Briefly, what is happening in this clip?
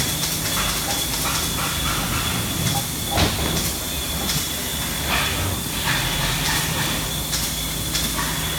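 Factory-floor noise.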